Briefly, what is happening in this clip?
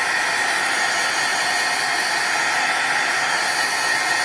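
Handheld craft heat tool running steadily, blowing hot air over wet watercolour paper to dry it. Its fan gives a constant hiss with a steady high whine.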